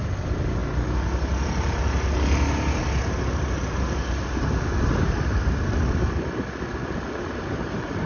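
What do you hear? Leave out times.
City street traffic.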